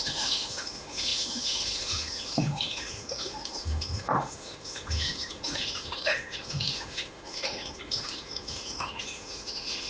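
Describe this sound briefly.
Crumb-coated eggplant strips deep-frying in hot oil in a wok: a steady sizzle with crackling, broken by a few sharp knocks of the wooden spatula against the pan.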